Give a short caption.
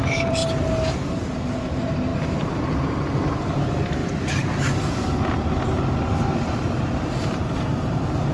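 Inside a car driving on a snowy highway in a blizzard: steady low road and engine noise.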